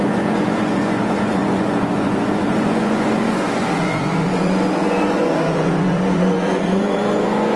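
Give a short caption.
LS V8 in a BMW E46 drift car running on a chassis dyno.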